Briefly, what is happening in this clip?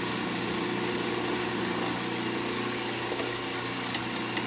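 Lathe running steadily while a skew chisel shaves a spinning acrylic resin pen blank: a constant motor hum under the hiss of the cut.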